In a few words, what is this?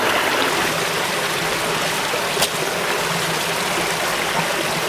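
stream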